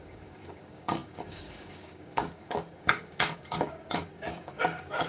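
Pieces of salted hilsa being tossed and mixed by hand with spices and mustard oil in a metal bowl: irregular knocks and clanks of fish against the bowl, starting about half a second in.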